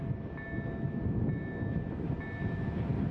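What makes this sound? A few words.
train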